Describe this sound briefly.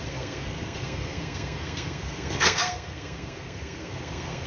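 Household kitchen knocks over a steady low hum.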